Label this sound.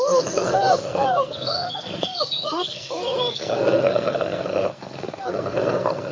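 wolf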